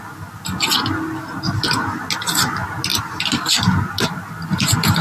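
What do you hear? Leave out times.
Tarot cards being picked up and gathered off a cloth reading mat: faint scattered clicks and soft sliding of card against card.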